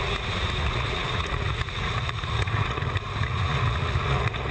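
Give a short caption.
A stock car's engine running hard under racing load, heard loud and steady from a camera mounted on the car.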